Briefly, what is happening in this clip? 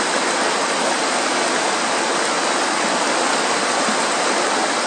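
Mountain stream rushing and splashing over rocks in shallow rapids, a steady, unbroken rush of water.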